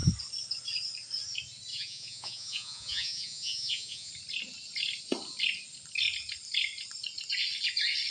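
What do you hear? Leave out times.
Swiftlets chirping: a dense, continuous stream of rapid high twitters.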